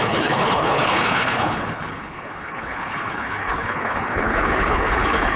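Cars driving past on a road: one passes about half a second in, and another swells up and goes by in the second half.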